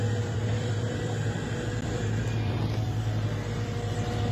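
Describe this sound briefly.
Excavator diesel engines running steadily.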